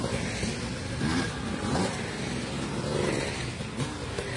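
Enduro dirt bike engines revving as riders pull away from the start line, with several short rises and falls in pitch.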